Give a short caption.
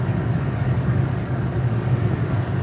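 Car cruising at highway speed, heard from inside the cabin: a steady low engine drone mixed with tyre and road noise.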